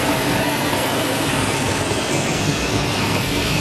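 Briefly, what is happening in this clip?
Paper roll production line running.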